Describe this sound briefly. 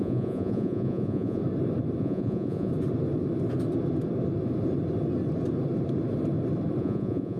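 Steady cabin noise inside a Boeing 767-200 descending on approach to land: a dense, even rumble of engines and airflow heard through the fuselage at a window seat over the wing.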